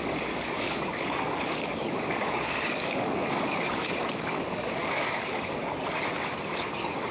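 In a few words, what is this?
water and wind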